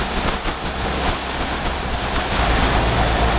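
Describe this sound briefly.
BMW R1200R boxer-twin motorcycle riding along at road speed: steady engine drone mixed with wind rush and tyre hiss on a damp road.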